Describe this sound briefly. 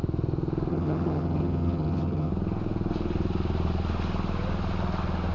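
A vehicle engine running steadily close by, with a fast, even pulse.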